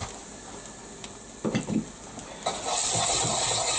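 Chicken drippings, flour sediment and seasoning sizzling in a frying pan as they are stirred with a wooden spatula, the start of a pan gravy. A few soft knocks come about halfway through, then a steady sizzle sets in near the three-second mark.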